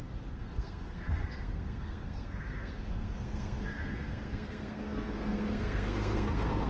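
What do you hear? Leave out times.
Outdoor traffic ambience: a steady rumble of road traffic.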